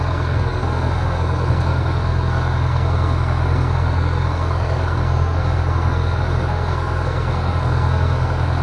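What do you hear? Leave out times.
Towboat's engine running steadily under way with a boat in tow, a loud, even, deep drone.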